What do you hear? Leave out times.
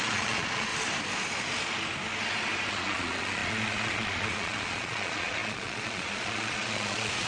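A tracked self-propelled gun drives past with its engine running and its tracks clattering, over a high whine that rises and falls in pitch.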